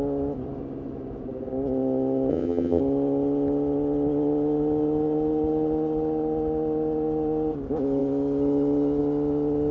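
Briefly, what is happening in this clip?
Suzuki GSX-R750 inline-four engine running loud through an Akrapovic exhaust with a Spark silencer.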